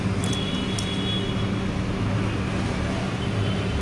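Steady low hum of background noise, with a faint high tone and two light clicks about half a second to a second in.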